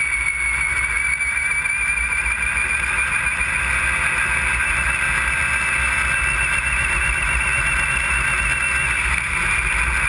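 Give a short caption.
Yamaha Nytro snowmobile's four-stroke three-cylinder engine running hard at trail speed.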